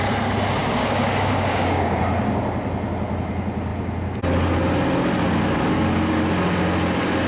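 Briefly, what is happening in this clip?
A passenger train running past briefly.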